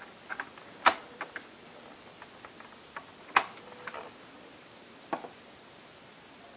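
Irregular small clicks and taps from plastic laptop parts being handled and pried at as the media-button strip of a Sony Vaio F-series laptop is worked loose, with two sharper clicks about half a second in and about three seconds in.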